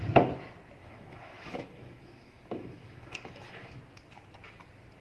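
Cardboard phone box being handled and its inner box slid out: a few faint scrapes and taps with quiet between.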